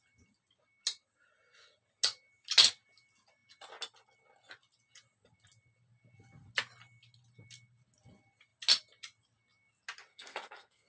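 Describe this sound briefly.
Scallop shells clicking and clattering against each other and the plastic tray as they are handled with fingers and chopsticks.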